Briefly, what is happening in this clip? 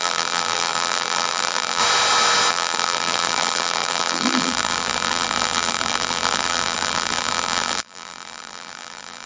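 Makita compact router on a Shapeoko CNC spinning at its slowest speed setting: a steady whine with several pitches.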